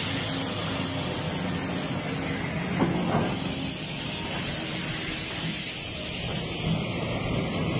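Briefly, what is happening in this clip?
Steady hissing noise over a low engine hum from a material handler excavator at work.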